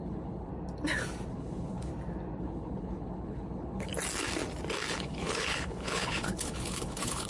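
A cookie being bitten into and chewed close to the microphone: a run of crisp crunches that starts about three and a half seconds in and keeps going.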